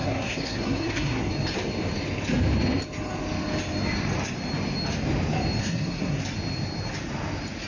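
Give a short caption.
Automatic plastic cutlery flow-wrap packing machine with a robotic feeder running, making a steady mechanical clatter of many small clicks and rattles.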